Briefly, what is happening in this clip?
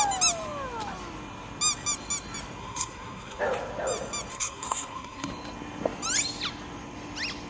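A pit bull's rubber squeaky ball squeaking in quick runs as the dog chomps on it, with a few longer squeals that rise and fall.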